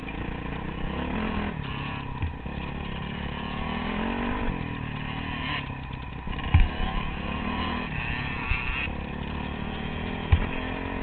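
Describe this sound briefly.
Dirt bike engine running under way, its revs rising and falling as the rider works the throttle on a rough trail.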